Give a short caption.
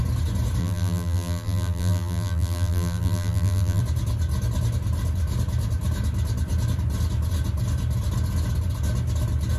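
Plymouth Duster's big-cam 360 small-block Mopar V8 idling steadily, heard from behind the car through its 3-inch exhaust with H-pipe, TTI headers and two-chamber mufflers.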